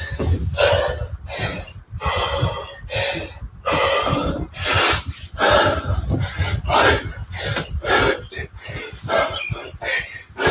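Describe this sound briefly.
A man breathing hard and fast from heavy exertion.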